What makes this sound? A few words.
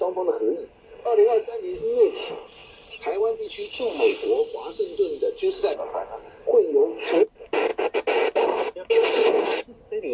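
radio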